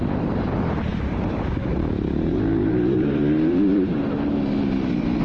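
Motocross bike engine running hard under the rider, the pitch rising and falling with the throttle; it climbs for a couple of seconds and drops sharply about three and a half seconds in.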